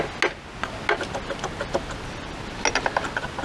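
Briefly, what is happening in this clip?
Hammer striking a steel punch held against the front of a Toyota 20R engine.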